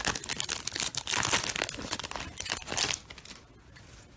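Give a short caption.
Foil wrapper of a Magic: The Gathering booster pack crinkling and tearing as it is torn open and handled.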